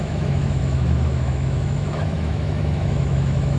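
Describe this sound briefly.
Diesel truck engine working hard under load as the truck climbs a muddy slope, a loud, steady low drone.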